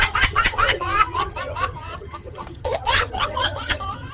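Loud, high-pitched laughter in quick repeated peals, in two runs, the second starting about three seconds in.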